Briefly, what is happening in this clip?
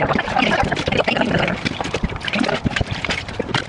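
Dishes being washed by hand in a tub of soapy water: water splashing and sloshing, with frequent clinks and knocks of dishes, cups and a water bottle against the tub and sink.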